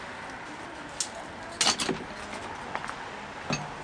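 A few light knocks and clinks over a steady background noise, with a small cluster of them about one and a half seconds in.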